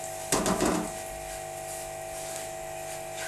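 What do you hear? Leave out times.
Semolina roasting in oil in an aluminium pot, stirred with a silicone spatula.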